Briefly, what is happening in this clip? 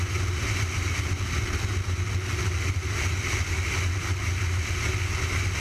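The Griffon Lionheart's radial engine drones steadily in cruise flight, with airflow rushing over an externally mounted camera.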